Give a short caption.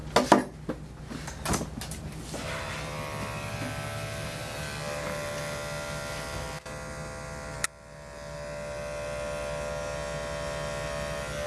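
Electric dog grooming clippers running with a steady hum, trimming the fur on a puppy's paw pads.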